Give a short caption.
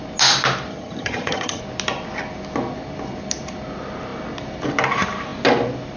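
Plastic Lego bricks and plates being handled and pressed together: scattered sharp clicks.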